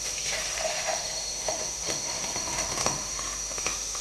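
Hot horse gram rasam being poured from a pan into a stainless steel vessel: a steady splashing pour with a few small clicks.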